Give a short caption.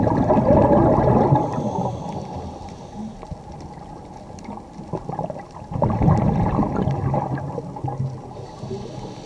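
Scuba diver breathing through a regulator underwater.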